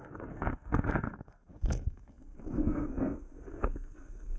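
Lake water sloshing and gurgling around a camera held under the surface, heard muffled through the submerged microphone as a series of irregular low rushes.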